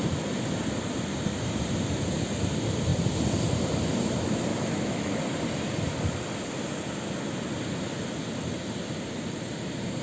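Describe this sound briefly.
Baltic Sea surf breaking and washing onto a sandy beach.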